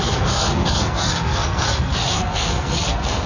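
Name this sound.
scrub brush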